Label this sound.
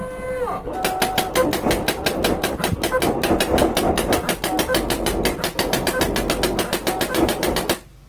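paintball gun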